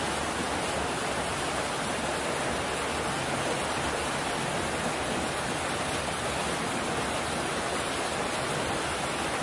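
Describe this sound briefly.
Water pouring from an inlet pipe into a concrete pool, a steady splashing rush.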